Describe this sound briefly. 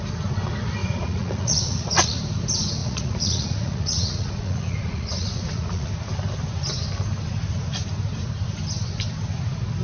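Small birds chirping.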